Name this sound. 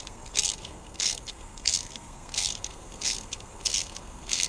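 ratchet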